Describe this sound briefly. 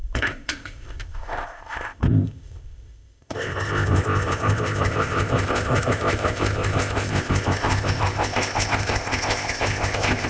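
A few light clicks and taps of cookies being handled.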